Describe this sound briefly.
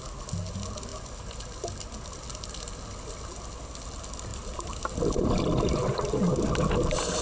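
Underwater ambience from a dive camera: a steady wash of water noise with faint clicks.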